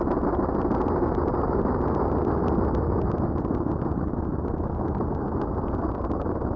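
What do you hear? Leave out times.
Drag car engines at full throttle, a 1989 Fox-body Ford Mustang among them, launching and running down the drag strip. The sound slowly fades as the cars pull away.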